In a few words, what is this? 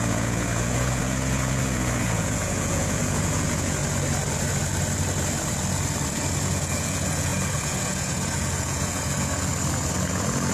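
aircraft engine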